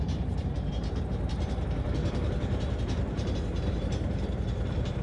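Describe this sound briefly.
Wood chipper's engine running steadily at a constant speed while it warms up.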